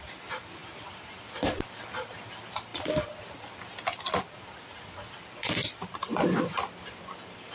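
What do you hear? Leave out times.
Pens, highlighters and paper being handled on a desk: scattered clicks and taps of plastic pens set down and picked up, with short rustles of paper and book pages.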